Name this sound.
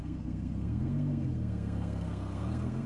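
car engine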